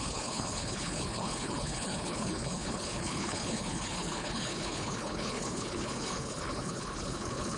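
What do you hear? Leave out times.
Tractor-driven wheat thresher running steadily under load as wheat sheaves are fed in: a dense, even machine noise over the tractor engine's hum.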